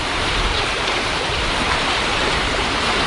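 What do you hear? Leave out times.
Steady wind and water lapping around a boat, with low gusts buffeting the microphone now and then and a couple of faint clicks.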